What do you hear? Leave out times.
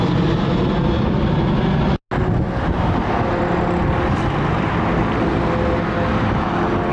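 Boeing 747 freighter climbing out overhead after takeoff: a loud, steady rush of four jet engines with a high whine, and the whine and the lower tones slowly fall in pitch as the jet passes over.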